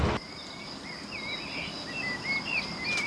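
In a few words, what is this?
insect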